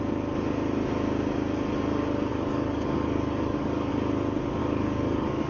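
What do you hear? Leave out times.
The 20 hp V-twin engine of an MTD Lawn Chief garden tractor running at a steady speed while the tractor drives slowly along.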